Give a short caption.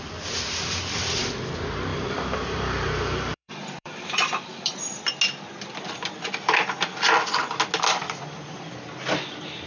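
Kitchenware being handled: a run of sharp clicks and clinks as eggs are lifted out of a plastic egg tray and set into a small steel bowl, and the tray is moved about.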